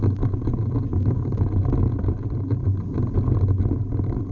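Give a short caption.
Mountain bike rolling fast down a dirt singletrack, heard from a camera riding on the bike: a steady low rumble of wind buffeting and tyre noise, with frequent small clatters and knocks as the bike goes over bumps.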